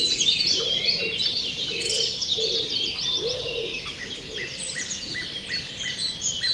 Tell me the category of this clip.
Soundscapes > Nature